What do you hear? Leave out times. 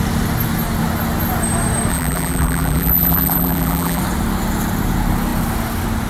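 Steady low rumble of road traffic with a faint hum, heard outdoors through a phone microphone.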